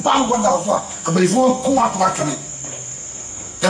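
A man speaking, with a pause of about a second near the end, over a steady high-pitched tone that runs underneath throughout.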